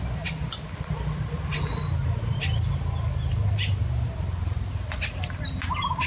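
Wild birds calling: scattered short, high chirps and whistles, then near the end a quick run of about five low coos from a dove. Two sharp clicks come just before the coos, the second the loudest sound here, and a low rumble runs underneath.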